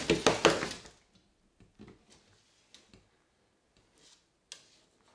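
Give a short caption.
Claws and body of an Argus monitor lizard scrabbling and knocking on a hard bathtub surface as it moves with a hamster held in its jaws.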